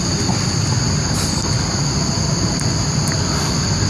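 Steady, high-pitched insect chorus, an unbroken drone over a faint low rumble.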